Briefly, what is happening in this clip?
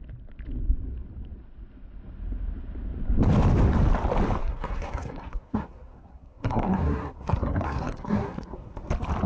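Seawater rushing and splashing over a wave-level action camera as a bodyboarder rides a breaking wave, in irregular surges with heavy low buffeting.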